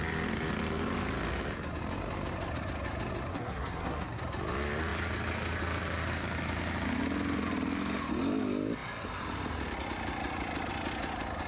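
Off-road trail motorcycle engine running under throttle, its revs rising and falling repeatedly, with a run of quick throttle blips in the last few seconds.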